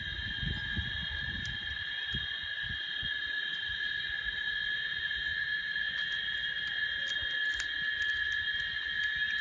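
Chorus of cicadas buzzing steadily, several high pitches held at once without a break. A low rumble is heard in the first couple of seconds.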